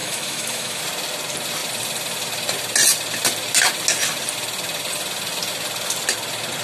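Onion, ginger and garlic sizzling in oil in a metal wok while being stirred with a metal ladle. The ladle scrapes and clanks against the wok in a quick cluster about two and a half seconds in, and twice more later.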